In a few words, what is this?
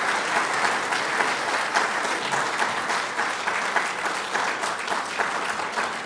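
applause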